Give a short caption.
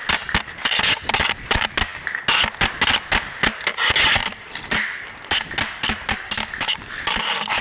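Hockey stick blade repeatedly tapping a roller hockey puck back and forth on a concrete floor while stickhandling, with the puck scraping and rolling between hits.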